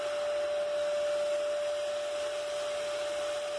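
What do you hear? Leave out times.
Electric paint sprayer running steadily, its hose-fed turbine blowing air to the spray gun as paint is sprayed, with a constant whine.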